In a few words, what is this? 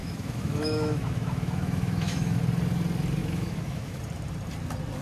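vehicle engine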